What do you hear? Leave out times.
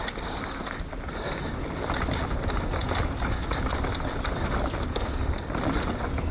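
Canyon Spectral full-suspension mountain bike riding down a dirt trail: tyres rolling and crunching over the dirt with a constant dense rattle of chain and frame over a low rumble.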